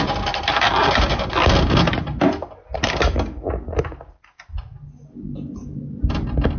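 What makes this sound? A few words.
handling noise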